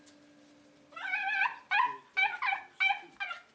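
Puppy barking: one drawn-out high yelp about a second in, then a run of short high yaps, about three a second.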